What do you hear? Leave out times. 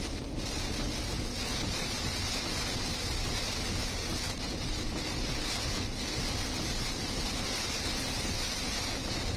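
Heavy rain hitting a moving vehicle's windshield and body, mixed with tyre hiss on the flooded road and wind, heard from inside the vehicle.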